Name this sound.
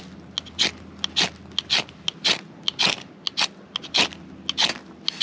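ferro rod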